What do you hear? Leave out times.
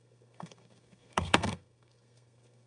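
Cardboard box of an aquarium heater being opened and the heater handled.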